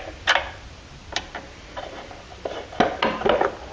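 Sharp clicks and knocks of a hand working the plastic cover and housing of a switched-off 1x30 bench belt sander to open it up. There are a few scattered clicks, then a cluster of three about three seconds in.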